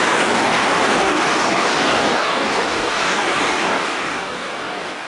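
A steady rushing noise, like wind or surf, fading out gradually to silence.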